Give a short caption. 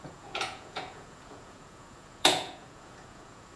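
A few light knocks and rustles of wood being handled.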